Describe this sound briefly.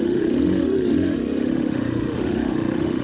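Dirt bike engine running as it is ridden on a trail, its revs rising and falling continuously with the throttle.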